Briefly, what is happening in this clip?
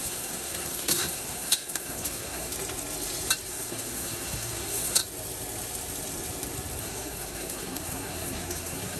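Noodles stir-frying in a hot wok.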